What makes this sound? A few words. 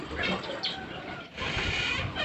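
animal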